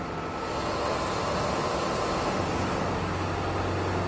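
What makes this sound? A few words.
sewing machine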